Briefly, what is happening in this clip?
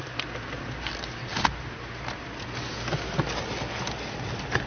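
Scattered light clicks and taps of hands handling wiring and plastic trim under a car's dashboard, over a steady low hum.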